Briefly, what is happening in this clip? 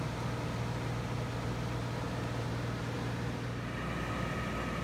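Cessna 182's piston engine and propeller running steadily in flight, heard from inside the cabin.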